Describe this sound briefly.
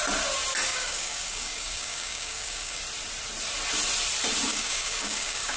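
Chopped tomatoes with dried chilli frying and sizzling in a steel kadai, cooking down after salt was added to soften them quickly. A steel ladle stirs and scrapes through the mixture.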